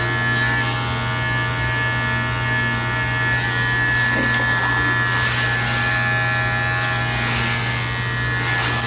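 Electric dog-grooming clippers running with a steady buzz, stopping near the end.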